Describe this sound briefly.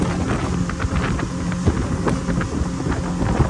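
Wind buffeting the microphone on a motorboat under way, over the steady drone of the boat's engine.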